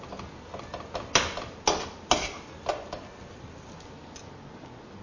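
A spoon stirring rice in a non-stick frying pan: light scraping and ticks, then four louder scrapes or knocks against the pan between about one and a half and three seconds in.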